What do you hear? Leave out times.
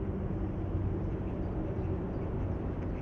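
Steady low outdoor background rumble with a faint steady hum running through it, as of distant traffic or machinery, and a few faint light ticks.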